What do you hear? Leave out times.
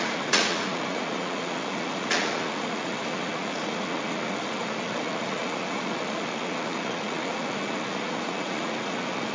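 Steady hiss and hum of air conditioning.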